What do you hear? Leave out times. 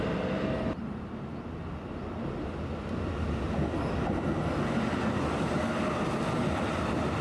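Keikyu electric train pulling out, its traction motors whining in several tones that rise steadily in pitch as it accelerates.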